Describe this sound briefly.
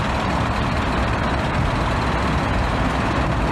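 Steady rumble and hiss of a tour coach's engine running close by.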